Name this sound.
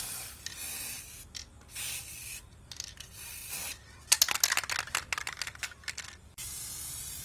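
spray can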